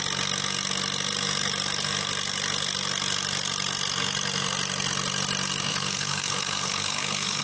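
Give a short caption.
Case farm tractor engine running under load while pulling a weight-transfer sled, a steady drone.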